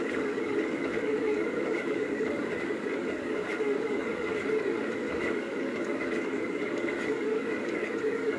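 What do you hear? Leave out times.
Rostock delta 3D printer running mid-print, its motors making a steady mechanical whir.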